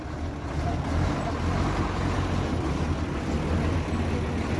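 Heavy lorry's diesel engine running steadily, a low even drone with no change in pace.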